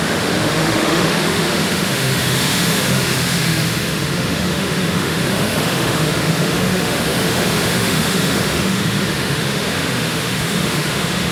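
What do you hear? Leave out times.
Several pit bike engines running as the bikes lap a kart track, a steady mechanical drone.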